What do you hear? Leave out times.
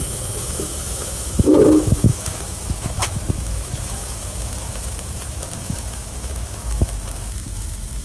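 Chicken sizzling over a charcoal fire in a wire grill basket.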